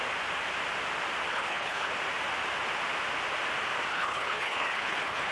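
A steady, even hiss of background noise, with no other sound over it.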